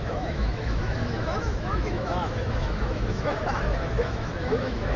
A walk through the city (part 6 - nightlife) - The Hague Nightlife
A walk through the city center on Saturday evening. (Mainly recorded on Plein). Binaural recording.